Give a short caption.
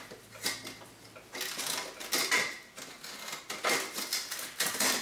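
Sheet-metal stove pipe and trim ring being handled and pressed into place.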